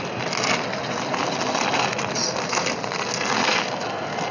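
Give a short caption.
1/8-scale Absima CR1.8 RC crawler driving over loose gravel: its electric drivetrain runs while the tyres crunch stones.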